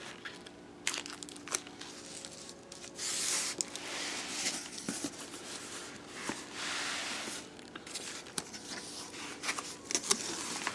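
A cardboard shipping box being pulled open by hand: flaps torn loose from packing tape, with irregular bursts of tearing, scraping and rustling cardboard and a few sharp clicks.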